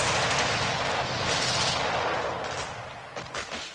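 Artillery shell exploding on a battlefield in a film soundtrack: a dense, rumbling blast noise that dies away over the last two seconds, with a few sharp cracks near the end.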